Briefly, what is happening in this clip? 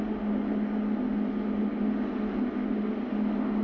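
Boeing 777-300ER's GE90-115B turbofan engines running at low taxi power: a steady jet drone with a constant low hum under it.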